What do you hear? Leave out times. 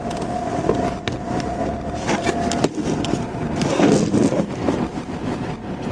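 Car cabin noise while driving slowly on wet, partly flooded streets in the rain: steady engine and tyre-on-water hiss with a faint hum, and scattered clicks and knocks.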